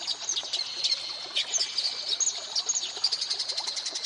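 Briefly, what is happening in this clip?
Songbirds singing without a break: high, rapid chirps and whistled phrases, overlapping.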